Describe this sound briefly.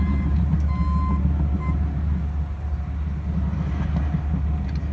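Diesel engines of a Cat D6 bulldozer and a dump truck running, a steady low rumble.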